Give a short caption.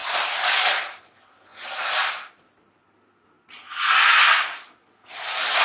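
Battery-operated remote-control toy car's small electric motor and gears whirring in short spurts as it drives on a tile floor.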